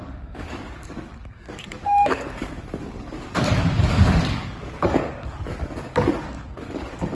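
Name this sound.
thumps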